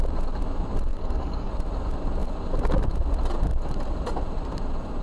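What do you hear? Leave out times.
Jeep driving slowly over a rough dirt trail: a steady low rumble of engine and drivetrain, with scattered knocks and rattles as it jolts over the uneven ground.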